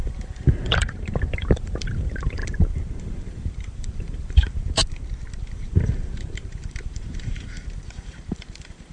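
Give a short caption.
Muffled underwater gurgling and bubbling heard through an action camera's waterproof housing, with scattered sharp clicks and knocks.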